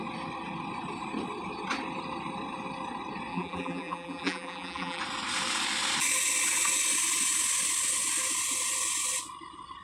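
A steady hum from idling trucks with a few sharp clicks. About six seconds in, a loud hiss starts, runs for about four seconds and cuts off suddenly.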